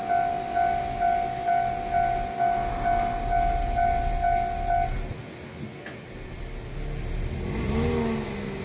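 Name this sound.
level crossing bell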